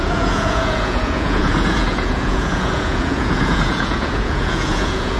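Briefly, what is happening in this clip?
NS double-deck electric intercity train passing close at speed.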